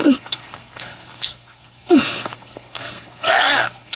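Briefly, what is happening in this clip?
A boy chewing sour candy.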